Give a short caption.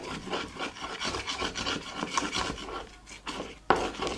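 A spoon stirring and scraping slime mixture in a small plastic tub: a continuous run of rapid scratchy strokes.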